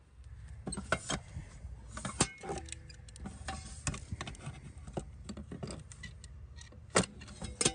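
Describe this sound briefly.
Clicks and knocks of the disconnect being handled, a sharp clunk as it goes back in.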